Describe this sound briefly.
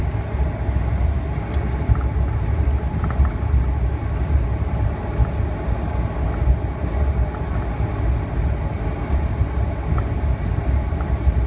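Turboprop engine and propeller running steadily at low power, heard from inside the cabin as the aircraft taxis: a constant deep drone with a steady hum over it.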